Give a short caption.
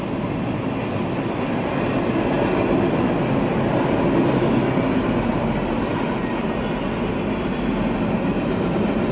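Freight train cars (tank cars, covered hoppers and gondolas) rolling past at steady speed.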